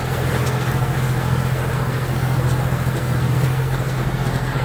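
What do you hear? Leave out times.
John Deere 5045D tractor's three-cylinder diesel engine running steadily under load while it drives a mini round baler picking up straw.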